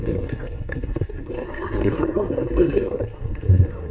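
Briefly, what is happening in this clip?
Muffled underwater sound heard through a waterproof camera housing.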